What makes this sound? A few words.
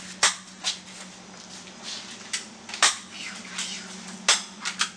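toy gun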